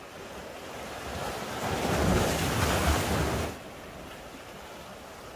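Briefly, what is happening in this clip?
Sea waves breaking and washing against the concrete tetrapods of a breakwater.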